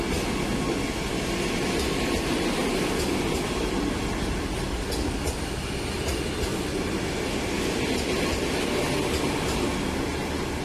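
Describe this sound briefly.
Vande Bharat Express electric multiple-unit train pulling away and running past at close range: a steady loud rumble of the coaches and wheels on the track.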